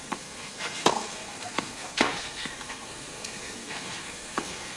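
Tennis ball struck back and forth by rackets in a baseline rally: four sharp hits about a second apart, the first two loudest, over a steady low background hiss.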